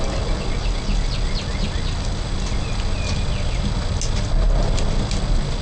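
Wood fire burning in the open firebox of an Upland wood stove, with two sharp crackling pops about four and five seconds in. Songbirds chirp faintly in the background, a run of short falling notes in the first half.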